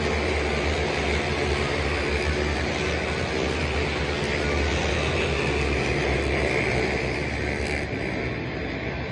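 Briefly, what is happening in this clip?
Race car engines running on the circuit: a continuous mass of engine noise that swells and eases as cars travel around the track.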